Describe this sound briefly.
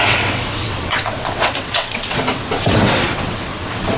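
Ratchet and socket wrench clicking in short irregular runs, with small metal tool clinks, as bolts are worked loose on a 4L80E transmission's reverse servo cover.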